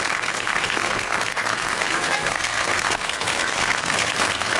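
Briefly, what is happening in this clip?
Audience applause: many hands clapping in a dense, steady patter, with a few voices mixed in.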